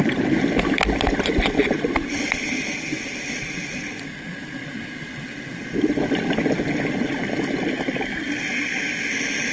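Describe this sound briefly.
Scuba regulator exhalations heard underwater.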